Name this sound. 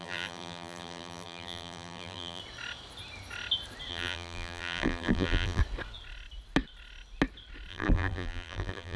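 frog chorus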